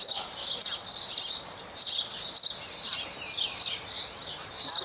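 Birds chirping: a dense run of short, high, quickly repeated notes, several a second.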